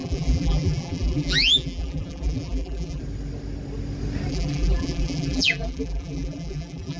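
African grey parrot whistling: a short falling whistle at the start, a quick rising two-part whistle about one and a half seconds in, and a loud falling whistle about five and a half seconds in. A steady low rumble runs underneath.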